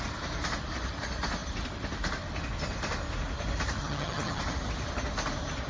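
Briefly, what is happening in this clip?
Triple Crown RoadRailer intermodal train rolling past: a steady rumble of wheels on rail with frequent light clicks, the clickety-clack of the passing trailers' bogies.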